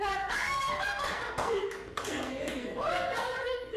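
Hands clapping, mixed with excited women's voices.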